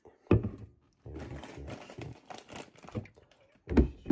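Items being handled and packed, with rustling and small clattering clicks and a few sharp knocks. The two loudest knocks come close together near the end.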